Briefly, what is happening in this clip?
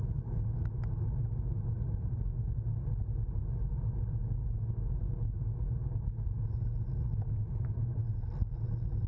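Wind buffeting the microphone of a handlebar-mounted GoPro on a moving road bike, mixed with tyre and road noise: a steady low rumble.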